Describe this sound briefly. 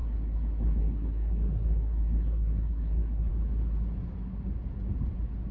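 A car driving: a steady low rumble of engine and tyres on the road.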